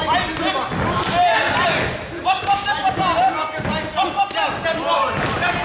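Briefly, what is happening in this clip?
Voices calling out from ringside over repeated dull thuds from a kickboxing bout, the blows and footwork landing at irregular intervals.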